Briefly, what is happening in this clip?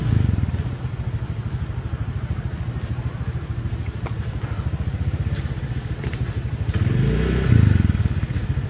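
Motor vehicle engine running.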